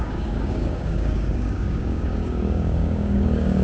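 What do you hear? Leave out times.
Street traffic rumbling steadily.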